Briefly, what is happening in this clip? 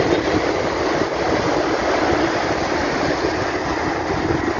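Atlantic surf washing up on a sandy beach in a steady rush of breaking waves.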